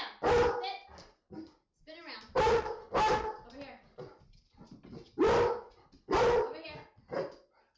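Black Labrador barking excitedly: loud, sharp barks in pairs, about six in all, with a second or two between pairs.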